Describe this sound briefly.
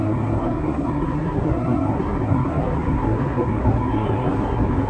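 Steady road noise of a moving car heard from inside the cabin: an even, low tyre-and-engine rumble with a faint steady hum over it.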